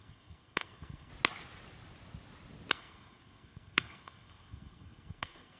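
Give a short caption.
Distant fireworks going off.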